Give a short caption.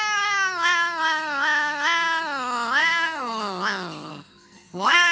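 Domestic cat yowling in two long, drawn-out calls.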